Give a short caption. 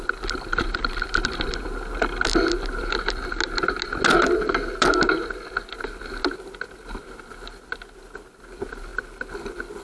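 Mountain bike rolling over a rough forest trail: a steady rattle and rumble from the bike and its mounted camera, with sharp knocks as it jolts over bumps.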